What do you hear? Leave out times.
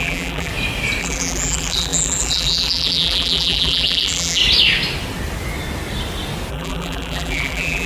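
Songbirds singing.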